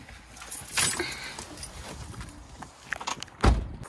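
Footsteps and small knocks as a person moves about by a car, then a car door slams shut near the end with one heavy thump.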